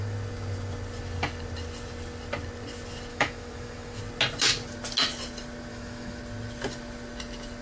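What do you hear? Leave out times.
Pine boards set down on a wooden workbench.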